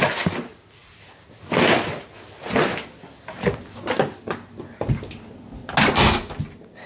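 Scattered knocks, bumps and rustles of handling, with a louder sharp bang near the end.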